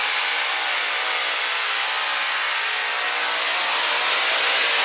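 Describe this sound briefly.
Unlimited modified pulling tractor with several supercharged engines running flat out as it drags the weight-transfer sled.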